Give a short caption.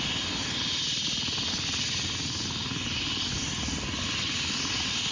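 Medevac helicopter running on the ground.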